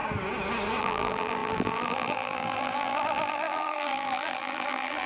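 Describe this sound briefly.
Radio-controlled speedboat's two-stroke engine, fitted with a home-made tuned resonance pipe, running at high revs as the boat speeds across the water. Its pitch wavers up and down throughout.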